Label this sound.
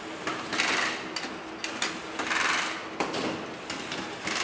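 electric screwdriver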